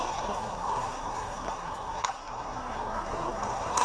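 Ice skate blades scraping and gliding over the rink ice during a hockey game, with scattered light clicks of sticks and a sharp crack about four seconds in.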